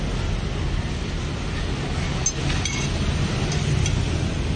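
Steady low rumble of background traffic and street noise, with a few light clinks of a utensil against the pan about halfway through.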